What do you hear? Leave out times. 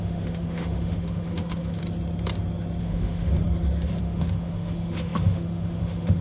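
Scattered light clicks and taps of tools, film and broken glass being handled on a workbench while a cracked iPad screen is lifted off, over a steady low hum.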